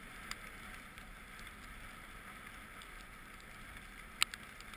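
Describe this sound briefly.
Steady hiss of snow sliding under a rider going down a groomed piste, with wind rumbling on the action camera's microphone. A few sharp clicks come through.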